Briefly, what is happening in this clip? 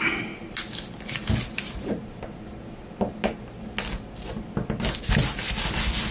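Hands handling paper scraps: quiet rustles and light taps, with rubbing as a torn paper strip is pressed flat onto a book page.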